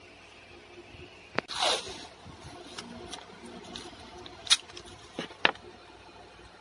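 Hands handling paper and washi tape close to the microphone: a short rustling swish about one and a half seconds in, then a few sharp taps or clicks, the loudest in the second half.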